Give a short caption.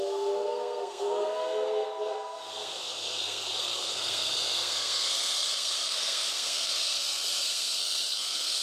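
AD60-class Beyer-Garratt 6029 steam locomotive: a steady hiss of steam escaping from its open cylinder drain cocks.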